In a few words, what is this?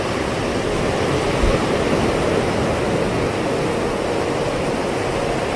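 ocean waves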